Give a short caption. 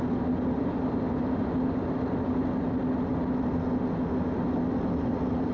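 Steady road and engine noise inside a moving car's cabin, with an even hum that stays at one pitch.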